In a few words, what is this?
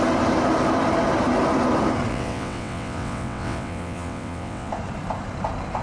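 truck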